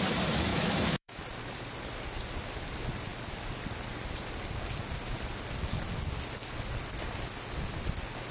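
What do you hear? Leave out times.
A muddy river in flood, rushing loudly.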